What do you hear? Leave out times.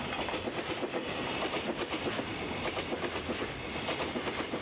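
JR Freight EF66 electric locomotive hauling a container freight train past at speed.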